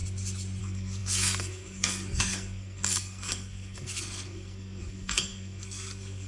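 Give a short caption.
Magic: The Gathering trading cards being handled and sorted by hand: scattered light clicks and rustles as cards slide against each other and are set down on a playmat, over a steady low hum.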